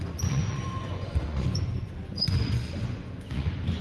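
Indoor volleyball play: the ball is struck sharply a few times and sneakers give short high squeaks on the gym floor.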